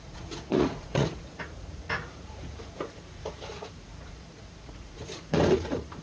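A plastic bottle being flipped and landing with sharp knocks: two loud hits about half a second in, a few softer taps after, and another loud hit near the end.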